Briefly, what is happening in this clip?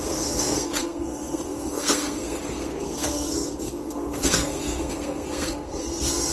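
Paper pages of a coloring book being handled and turned: a series of soft, short rustles and brushes, about seven over the stretch, over a faint steady hum.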